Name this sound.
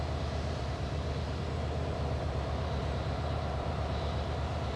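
engine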